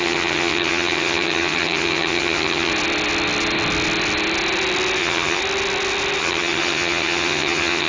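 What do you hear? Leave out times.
Eachine H8C mini quadcopter's four small motors and propellers whirring in flight, heard close up through its onboard camera.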